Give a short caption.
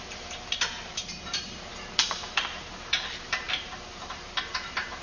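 Hand wrenches working on steel bolts in a steel frame: irregular metallic clicks, clinks and taps as the tools are fitted, turned and repositioned, coming in clusters with short pauses between.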